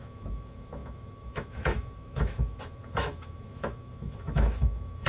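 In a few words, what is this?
chopping board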